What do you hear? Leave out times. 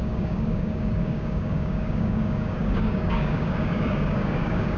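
Nuremberg tram running along its line, heard from inside the car.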